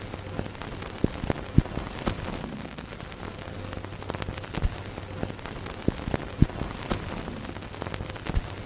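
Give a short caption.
Old-film crackle: a steady hiss with irregular pops and clicks and a faint hum.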